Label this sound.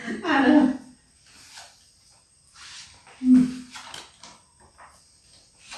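voice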